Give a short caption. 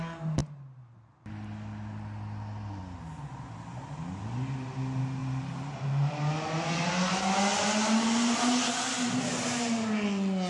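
Honda Civic Type R's engine and exhaust accelerating hard toward and past.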